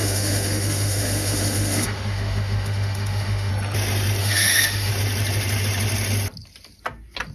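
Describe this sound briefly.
Small metal lathe running steadily, turning brass stock, with a steady low motor hum and a high whine.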